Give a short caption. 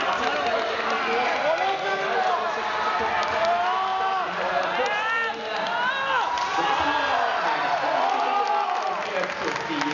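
Spectators shouting and cheering on swimmers during a race, with many voices calling out in repeated rising-and-falling shouts over steady crowd noise.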